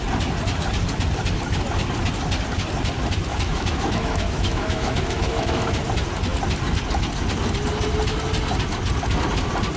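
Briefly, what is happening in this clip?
Rumely OilPull tractor's engine running as the tractor rolls by on steel wheels, its exhaust giving a loud, even beat of pops over a low rumble.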